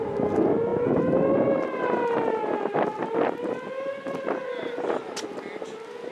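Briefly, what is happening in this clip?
Outdoor tornado warning siren sounding one long, held wail that slowly wavers up and down in pitch.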